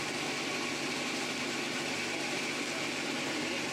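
Boat engine running steadily, a constant drone with an even hum.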